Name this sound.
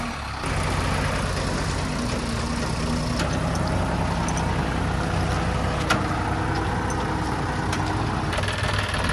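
diesel engine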